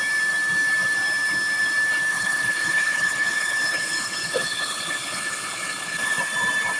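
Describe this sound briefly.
Used-oil burner stove running with a small single-fan electric blower forcing air into it: a steady high whine from the fan over the hiss of the forced-air flame.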